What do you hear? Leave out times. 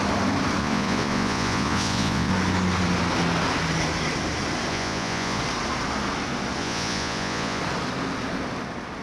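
Street traffic noise.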